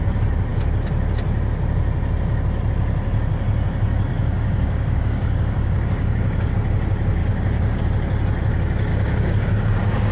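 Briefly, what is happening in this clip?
Caterpillar C-15 straight-six diesel in a Peterbilt 379 running at idle.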